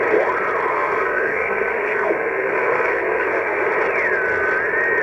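HF transceiver's receiver audio on the 20-metre phone band as the tuning dial is spun upward: steady band hiss, with faint whistles sliding in pitch as it tunes across signals. About four seconds in, a clearer whistle glides down and wavers. The band is quiet, with little noise on it.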